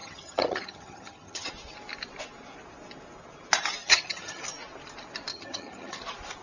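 Scattered light clicks and taps from a ring-light phone stand being handled and moved, with two sharper clicks near the middle.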